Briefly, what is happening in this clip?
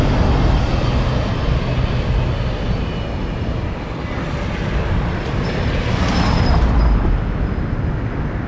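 Street traffic: cars going by on the road over a steady low rumble.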